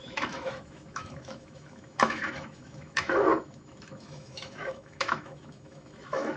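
Scattered kitchen clatter: a utensil knocking and scraping against a pan of saucy chicken, with wet, liquid sounds in between and a couple of sharp knocks.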